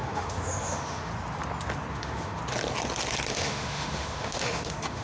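Hens scratching and pecking at the ground close by: a short cluck near the start, then a cluster of quick taps and rustles about two to three seconds in and a few more near the end.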